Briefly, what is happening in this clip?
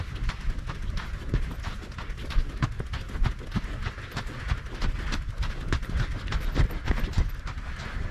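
Mountain bike travelling along a sandy dune track: a steady stream of irregular clicks and rattles from the bike over a low rumble.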